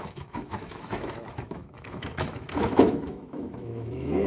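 Clear plastic packaging crinkling and crackling in a quick, uneven run of rustles and clicks as a toy robot dog is worked out of its taped bag.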